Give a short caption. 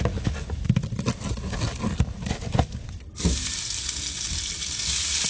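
Leftover noodles sizzling in a hot frying pan on a gas burner.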